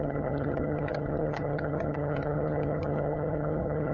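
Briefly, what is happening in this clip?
Steady, muffled rumble of wind and tyres on a wet road, picked up by a camera on a moving bicycle, with several sharp knocks.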